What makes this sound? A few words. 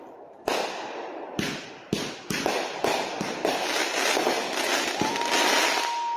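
fireworks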